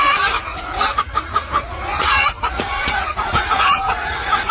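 Hen clucking repeatedly in short calls, a few each second, with a few light clicks between them.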